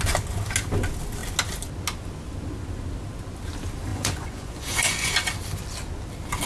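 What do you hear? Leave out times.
Scattered light clicks, taps and rustles of gloved hands handling a rusty die-cast model car.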